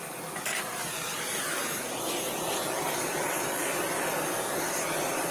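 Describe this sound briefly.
Handheld propane blowtorch being lit.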